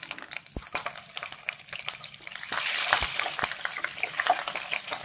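Halved green chillies and cumin seeds sizzling and crackling in hot oil in a kadhai, stirred with a spatula; the sizzle grows louder about halfway through.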